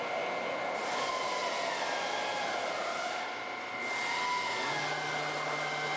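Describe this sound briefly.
Cincinnati Gilbert Model J horizontal boring mill running under power as its headstock traverses up the column: a steady mechanical whine and rumble, with drive whines sliding up and down in pitch over a constant high tone.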